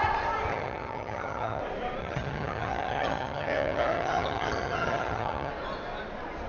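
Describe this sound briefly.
A basketball bouncing on a hardwood gym floor against a steady, echoing chatter of players and spectators.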